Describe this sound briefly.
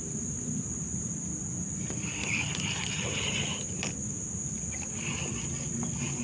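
Insects in the surrounding forest.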